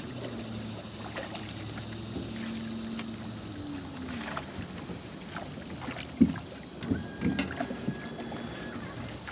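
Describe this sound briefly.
A trout being landed with a net beside a small aluminum boat: water sloshing around the net.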